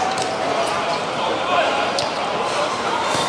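Footballs being kicked on a hard outdoor five-a-side court, with a sharp knock of a kick about halfway through, over voices of players calling out.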